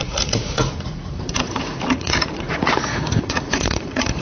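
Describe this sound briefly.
Hand ratchet with a large Phillips driver bit clicking in short irregular runs, with light metal clinks, as the mixer's base screws are checked for tightness.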